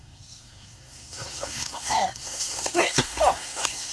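A person falling and tumbling down a grassy slope close to the microphone: grass rustling and scuffing, short wordless cries and grunts, and a sharp thud about three seconds in. It starts about a second in.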